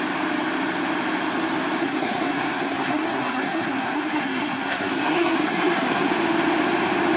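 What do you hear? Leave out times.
Scania R580 truck's V8 diesel engine running steadily while pulling a heavy excavator load.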